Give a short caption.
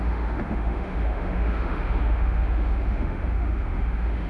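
Utah Central GP15-1 switcher locomotives, each with an EMD 12-cylinder two-stroke diesel, running at a distance: a low, steady rumble with a faint engine hum.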